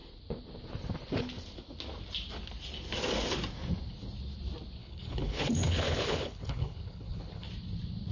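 Knocks and scraping as a wooden door is handled and pushed past: a sharp knock about one and a half seconds in, then two longer scraping bursts, the louder one about five and a half seconds in.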